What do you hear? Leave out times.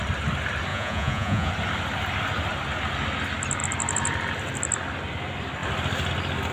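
Outdoor background noise: a steady low rumble.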